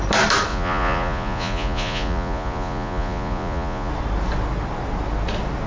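Handling clicks and knocks from a handheld gimbal stabilizer and the small action camera being fitted to it. There is a sharp double knock about half a second in, then a few faint ticks.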